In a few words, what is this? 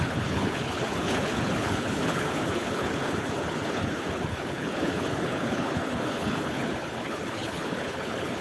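sea waves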